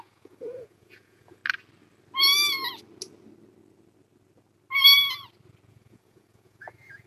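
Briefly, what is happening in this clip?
Kitten meowing over and over.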